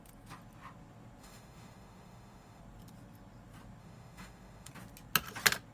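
Light handling clicks of wires and small tools, then scissors set down on a wooden workbench: two sharp clacks in quick succession near the end.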